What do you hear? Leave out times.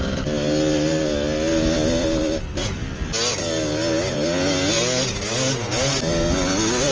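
Trail motorcycle engine being ridden and revved, its pitch rising and falling with the throttle.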